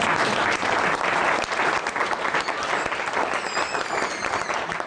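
Roomful of seated guests applauding, loudest at first and slowly easing off, with a brief high warbling whistle about three and a half seconds in.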